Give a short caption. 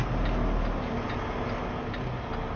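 Semi truck's diesel engine running at low speed, heard from inside the cab as the rig creeps forward.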